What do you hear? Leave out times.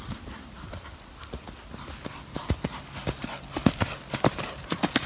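Hoofbeats of a horse cantering on arena sand, passing close over a low crossrail jump.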